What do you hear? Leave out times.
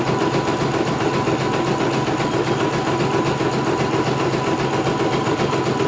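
CNY E900 computerized embroidery machine stitching a design: the needle runs at a fast, even rate over a steady motor hum, without a break.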